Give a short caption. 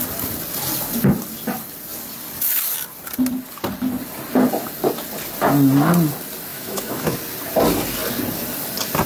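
Dry sweet tamarind pod shells crackling and snapping as they are cracked and peeled, mixed with the crinkle of a plastic clamshell box and chewing, close to a clip-on microphone.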